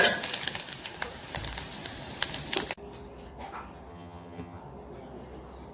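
Sliced onions frying in hot oil in an aluminium pot: a steady sizzle with crackling and a few sharp clicks of a metal slotted spoon. It cuts off abruptly about two and a half seconds in, leaving quiet with faint short high chirps about once a second.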